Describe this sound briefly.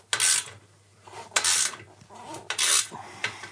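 Ratchet wrench being worked in short strokes to tighten an exhaust pipe clamp.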